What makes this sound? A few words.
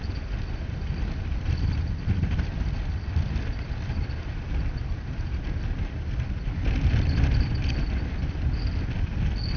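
wind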